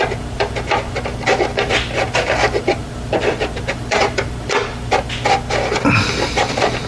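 Small plastic scale-model parts clicking, tapping and rubbing as the conning tower is worked onto its seat on the submarine hull, an irregular run of light clicks with two sharper knocks about four and a half seconds in. A brief breathy sound comes about six seconds in.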